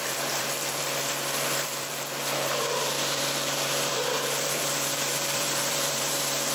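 CNC drilling machine's spindle driving a 47 mm drill through 1-inch SA-516-70 steel plate at about 1680 RPM, with coolant spraying hard around the tool. A loud steady hiss of spray over the machine's hum, dipping briefly about two seconds in.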